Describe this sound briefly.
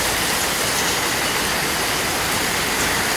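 Steady rain falling on trees and foliage, with gusting storm wind moving through the canopy.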